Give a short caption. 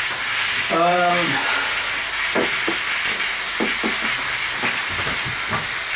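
Pineapple pieces frying in butter in a frying pan, a steady sizzle.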